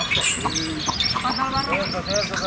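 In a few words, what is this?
birds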